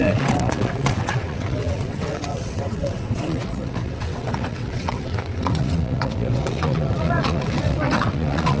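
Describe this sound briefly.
A thoroughbred's hooves walking on a gravel path as it is led, with people talking in the background.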